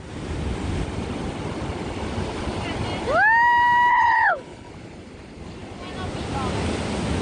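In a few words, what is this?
ocean waves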